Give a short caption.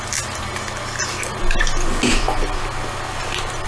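A person chewing food close to the microphone, with scattered sharp clicks from the mouth.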